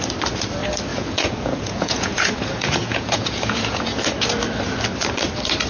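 Stack of glossy Panini Prizm basketball cards being flipped through by hand one at a time: irregular light clicks and rustles as each card slides off the stack.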